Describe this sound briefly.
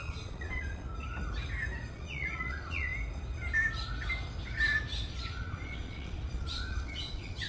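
Birds chirping and singing in many short calls over a low steady hum.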